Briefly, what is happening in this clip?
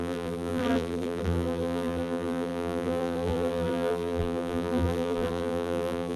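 Honeybees buzzing around an opened hive: a steady hum with single bees passing close and gliding in pitch. There are a few light knocks.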